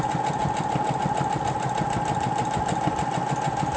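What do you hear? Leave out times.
Sewing machine stitching at a steady speed, its motor humming under a rapid, even beat of the needle.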